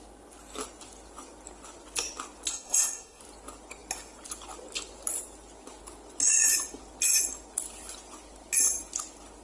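Close-up mouth sounds of someone eating noodles: chewing and slurping in short, irregular bursts, the loudest cluster about six and a half seconds in.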